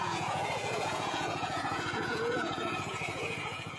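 Small engine of a walk-behind hand reaper running steadily as the machine drives along, with a fast, even firing beat; it grows slightly quieter near the end.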